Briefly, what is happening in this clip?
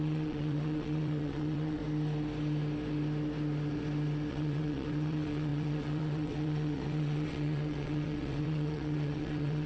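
Hustler Surfer Pro mower running steadily while cutting grass: an even engine drone with a slight regular pulse.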